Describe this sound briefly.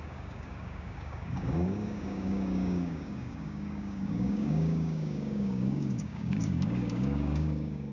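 Car engines running with a low, steady rumble.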